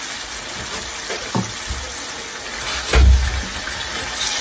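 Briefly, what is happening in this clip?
Curry simmering in a shallow enamelled pan, a steady soft bubbling and sizzle.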